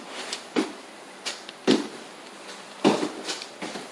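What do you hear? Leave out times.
Footsteps and light knocks in a small closet.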